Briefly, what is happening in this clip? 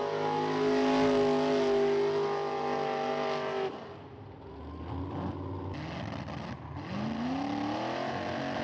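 Mud bog trucks' engines revving hard at high rpm as they drive through deep mud, the pitch climbing and wavering with the throttle.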